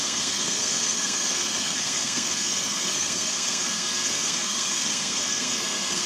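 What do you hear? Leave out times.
Eurocopter EC135 T2+ helicopter's twin Turbomeca Arrius 2B2 turboshaft engines and rotor running on the ground ahead of lift-off. It is a loud, steady turbine whine with several high tones over a constant rotor rumble, unchanging throughout.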